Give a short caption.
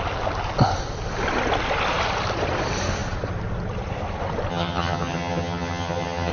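Steady rushing noise of wind and small lake waves, with a couple of faint clicks.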